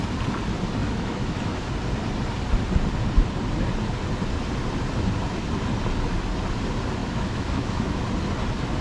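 Steady outdoor rushing noise, with a few short low bumps about three seconds in.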